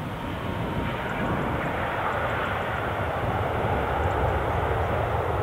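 Distant jet engine noise from an Airbus A320-214's CFM56 turbofans as the airliner slows on the runway after landing: a steady, noisy rumble that grows slowly louder.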